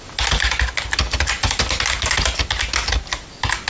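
Computer keyboard being typed on: a quick, uneven run of key clicks that starts about half a second in, with a brief pause shortly before the end.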